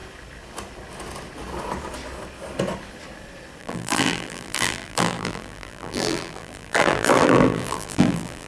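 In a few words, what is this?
utility knife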